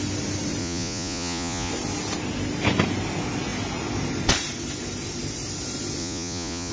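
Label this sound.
sanding machine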